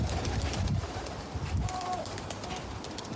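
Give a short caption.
A small flock of tumbler and white pigeons flapping their wings as they come down onto a tiled roof.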